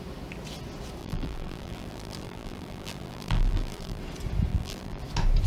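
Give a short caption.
Hands working a soft dough on a wooden board, dividing and rolling it into balls: scattered soft knocks and slaps of dough and hands against the board, over a steady low hum.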